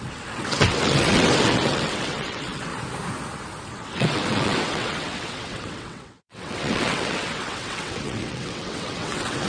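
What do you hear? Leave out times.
Wind and waves.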